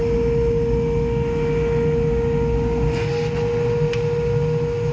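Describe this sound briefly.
Blastrac 554 dust collector running under power together with its small air compressor: a steady high whine over a low rumble.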